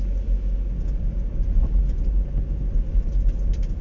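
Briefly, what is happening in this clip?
Car driving on a wet road: a steady low rumble of engine and tyres.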